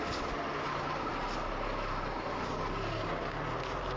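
A motor vehicle engine running steadily over road noise, with a low hum.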